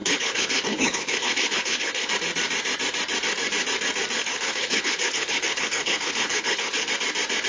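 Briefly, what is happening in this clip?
Spirit box radio sweeping through stations, a steady static hiss chopped into rapid even pulses, played through a small external speaker.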